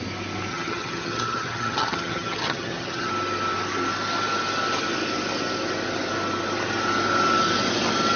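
Ford E450 bus engine idling steadily at a fast idle just after a cold start in freezing weather, with a thin steady high whine over the engine noise.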